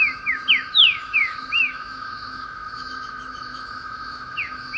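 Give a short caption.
Green-winged saltator (trinca-ferro) singing.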